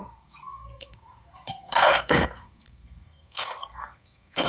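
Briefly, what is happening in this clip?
Metal spoon stirring a thick, wet lemon chutney paste in a glass bowl, scraping and clinking against the glass in irregular strokes.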